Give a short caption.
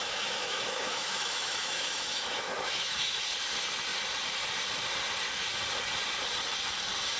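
Dry ice blaster jetting compressed air and dry ice pellets against bronze metalwork to strip old paint: a loud, steady hiss that holds unbroken throughout.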